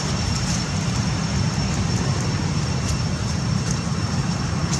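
Steady low rumbling background noise with a thin, constant high-pitched tone over it and a few faint clicks.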